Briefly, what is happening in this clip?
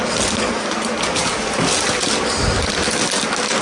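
Plastic tortilla bag and aluminium-foil-wrapped packets crinkling as they are picked up and carried.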